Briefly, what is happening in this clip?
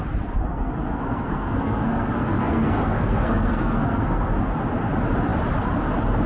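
Road traffic on a city street: the steady noise of cars going by, building gradually.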